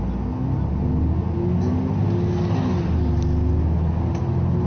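Alexander Dennis Enviro400 double-decker bus engine and drivetrain running under way, heard from inside the upper deck. Its low drone carries a pitched note that steps up and down in pitch every second or so.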